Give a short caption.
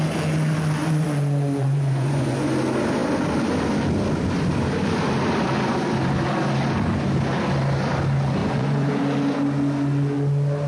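Propeller engines of a twin-engine airplane droning steadily in low flight.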